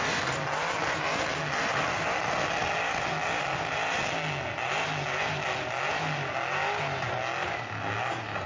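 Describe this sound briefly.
Rat-rod truck's engine revving hard through a burnout, its pitch rising and falling again and again, over the loud hiss of the spinning rear tyres.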